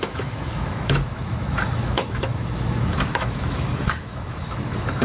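A key jiggling in a doorknob lock, giving scattered sharp clicks and rattles: the lock is sticking and will not turn. A low steady rumble runs underneath.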